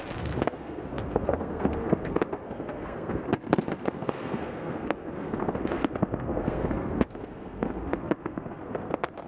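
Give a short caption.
Many fireworks and firecrackers going off across a city at once: a continuous crackle of bangs and pops with no letup.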